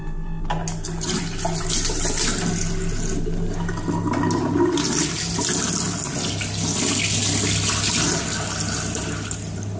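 Water rushing from a flushing toilet in a tiled washroom, starting about half a second in and running for several seconds, over a low steady hum.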